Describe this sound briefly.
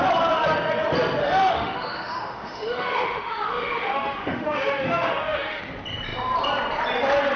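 A basketball bouncing on a gym floor as it is dribbled, with children and spectators calling out, echoing in a large gymnasium.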